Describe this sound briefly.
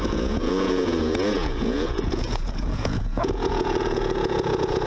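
Off-road dirt bike engine running at low trail speed, its revs rising and falling over and over as the throttle is worked over rough ground.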